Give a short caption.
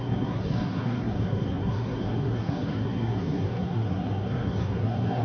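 E653 series electric express train standing at the platform, a steady hiss and hum with a thin high whine.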